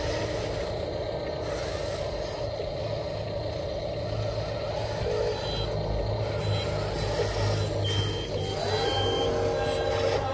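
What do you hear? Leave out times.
Huina radio-controlled wheel loader backing up, its built-in sound module playing a reversing beep over a simulated truck engine.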